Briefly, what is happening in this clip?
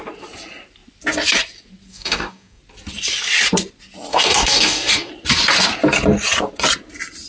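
Handheld paper corner punch clacking as it is pressed and handled, with paper rustling between the clicks.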